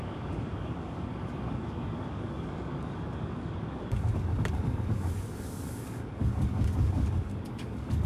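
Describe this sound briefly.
Steady low rumble of a car's engine and tyres heard from inside the cabin while driving.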